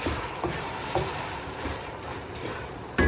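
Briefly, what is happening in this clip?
A spatula stirring and turning rice in a pan, a steady scraping hiss.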